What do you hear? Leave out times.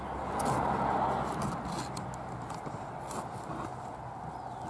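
Twigs brushing, scraping and clicking as a camera is pushed in among a stick nest.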